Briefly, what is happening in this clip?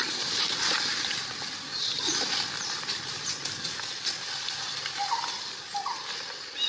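Outdoor ambience with many scattered short clicks and a few brief chirps, over a steady faint hiss.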